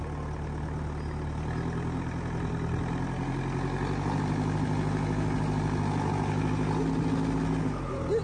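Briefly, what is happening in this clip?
LiuGong backhoe loader's diesel engine running steadily.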